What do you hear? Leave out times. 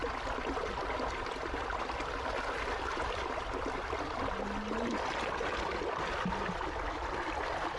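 Shallow water trickling steadily through a muddy field ditch, an even continuous flow.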